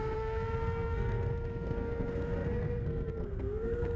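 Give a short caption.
Kawasaki ZX-6R 636 inline-four engine running hard on a track lap, recorded onboard with wind rushing past the microphone.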